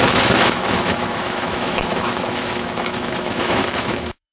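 Crackling, rustling noise on an outdoor camcorder microphone. About half a second in it drops to a quieter steady hiss, with one sharp click a little after that. It cuts off abruptly to silence near the end.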